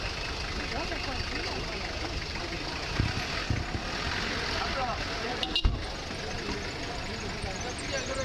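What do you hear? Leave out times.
Street noise of a crowd's indistinct chatter mixed with car engines running close by.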